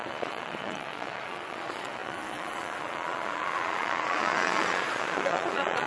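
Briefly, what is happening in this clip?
Street traffic noise.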